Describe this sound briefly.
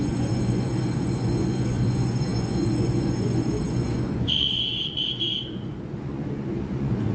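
Taiwan Railway EMU3000 electric multiple unit standing at the platform, its equipment humming steadily with a high whine.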